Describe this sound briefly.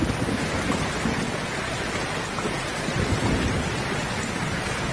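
Steady rain hissing.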